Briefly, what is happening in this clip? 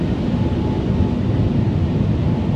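Automatic car wash machinery running, heard from inside the car: a steady rushing noise.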